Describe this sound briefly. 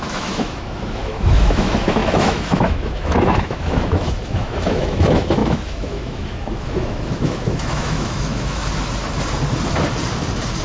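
Handling and rummaging through a bin of packaged goods: plastic bags and packaging rustling and cardboard boxes shuffled about, with several sharp knocks and clatters as items are moved. A shopping cart is rattled along as it is pushed.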